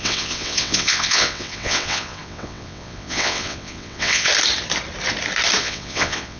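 Fresh escarole leaves rustling and crinkling as they are handled and laid into a metal baking dish, in several short, faint bursts.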